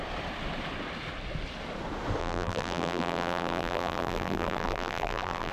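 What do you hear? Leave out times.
Surf breaking and washing up a sandy beach.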